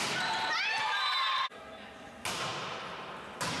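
Volleyball being struck during play in a sports hall, heard as sharp thuds, with players' voices calling out. The sound cuts off abruptly a little under two seconds in and resumes at an edit.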